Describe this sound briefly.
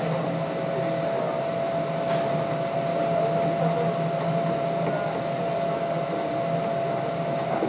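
Kintetsu 1259 series electric train (Hitachi GTO-VVVF) running between stations, heard from on board: a steady rumble of the running gear.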